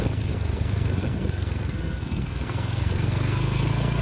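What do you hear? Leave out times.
Small motorcycle engine running while riding, its note rising and falling.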